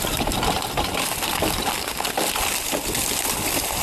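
Dry grass and stalks rustling and snapping against an electric dirt bike as it rides through them: a low rumble under many short, irregular clicks.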